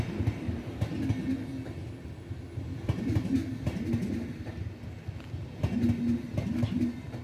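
Passenger coaches of a departing Flixtrain rolling slowly past, their wheels knocking irregularly over rail joints over a steady low rumble, with a low hum that comes and goes.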